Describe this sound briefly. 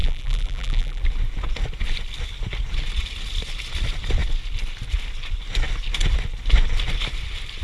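Mountain bike descending a rocky trail with water running down it: tyres splashing and crunching over wet stones, with frequent knocks and rattles from the jolts over a heavy low rumble.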